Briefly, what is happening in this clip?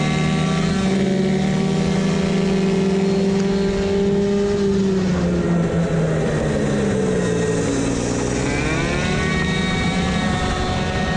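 Two-stroke racing moped engine with a variator running at high, steady revs.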